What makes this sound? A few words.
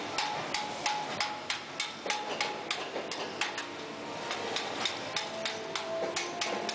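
hammer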